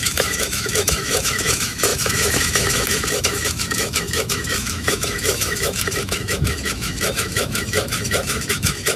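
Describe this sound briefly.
Coffee beans being stirred with a wooden spatula in a round-bottomed cast iron pot while roasting: a fast, even rattle and scrape of beans against the iron, with a few sharper clicks.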